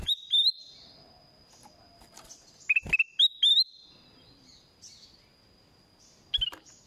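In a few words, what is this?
bulbul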